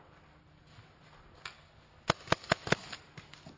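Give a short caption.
Paintball guns firing.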